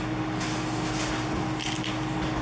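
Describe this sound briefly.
Steady background hum.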